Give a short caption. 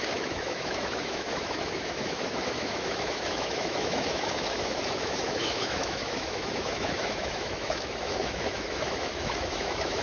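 Creek water running steadily through a small gold sluice box set in the stream, rushing and splashing over its riffles and matting.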